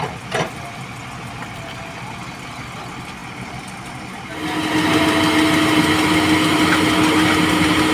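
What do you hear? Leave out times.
Diesel engines of a JCB crawler excavator and a tipper truck running steadily, with a thump.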